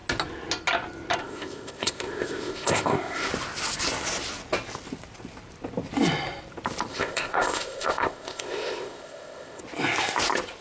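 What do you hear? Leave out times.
Irregular metallic clicks, clinks and scrapes of a hand ratchet and a socket on a long extension bar working at an exhaust bolt.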